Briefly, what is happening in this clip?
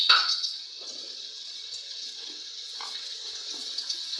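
Bitter gourd (karela) slices sizzling in hot oil in a steel kadai, a steady high hiss.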